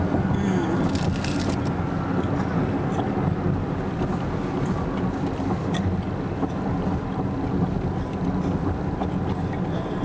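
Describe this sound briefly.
Steady rumble of a moving car's engine and road noise inside the cabin, with a bite into a sandwich and chewing close to the microphone.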